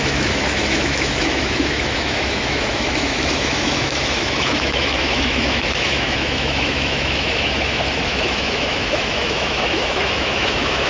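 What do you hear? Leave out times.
Shallow river water running steadily over rocks and riffles.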